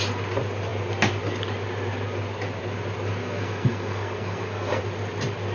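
Steady low hum with faint scrapes and rustles of a styrofoam packing piece and cardboard carton flaps being handled, and a single light knock about three and a half seconds in.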